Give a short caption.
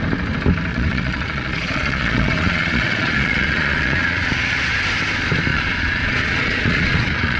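KTM 690 Enduro R's single-cylinder engine running steadily as the bike rides along a dirt track, mixed with a constant rush of wind noise on the microphone.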